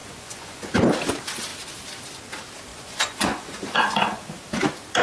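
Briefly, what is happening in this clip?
Hammer tapping a punch to drive the front sight out of its groove in a Sig P320 slide, in several short bursts of quick strikes, with single knocks of tools being handled between.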